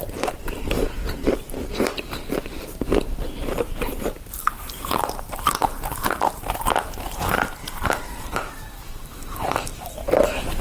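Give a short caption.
A person biting and chewing white slate bars close up to a clip-on microphone.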